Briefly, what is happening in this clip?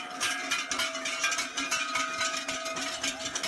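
Many large cowbells on the collars of a herd of walking cattle, clanking and ringing unevenly without pause, with several bell tones overlapping.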